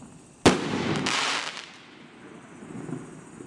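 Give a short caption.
A 9-shot consumer fireworks cake (Dominator Devil's Fury) firing.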